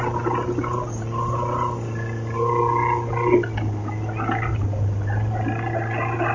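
Long-tail boat engine running steadily while the boat cruises along the canal: a steady low drone with higher tones that swell and fade over it.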